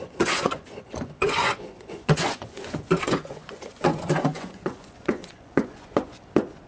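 A mason's hand tool working mortar into the joint under a stone step: a few scraping strokes, then steady sharp tapping about two or three times a second.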